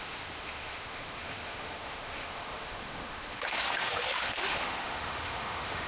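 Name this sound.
fish splashing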